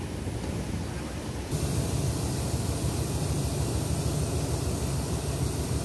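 Diesel train running, its engine a low rumble under a steady rushing noise. About one and a half seconds in, the sound switches abruptly to a louder, even rush with a heavier rumble.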